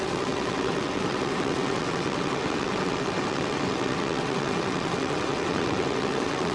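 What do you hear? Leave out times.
Steady running noise of a high-speed web offset press.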